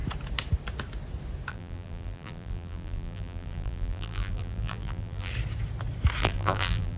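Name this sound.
book pages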